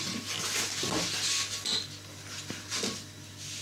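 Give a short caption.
A cat wrestling with a long modelling balloon, biting and kicking it: scattered rubbery rubbing and tapping noises.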